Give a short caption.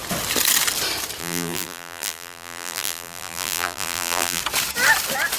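Dry split reed strips crackling and rustling as a reed mat is worked by hand, with irregular sharp snaps and clicks.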